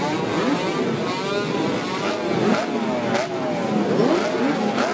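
Several two-stroke four-cylinder motorcycle engines being revved at once, in repeated blips whose pitch rises and falls over and over.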